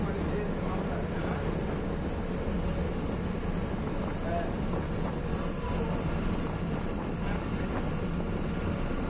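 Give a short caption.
Bus engine running at a steady cruising speed, heard from the driver's cabin: an even low hum over steady tyre and road noise that neither rises nor falls.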